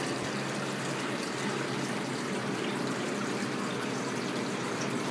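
Steady noise of moving water from a saltwater reef aquarium's circulation, with a low steady hum underneath.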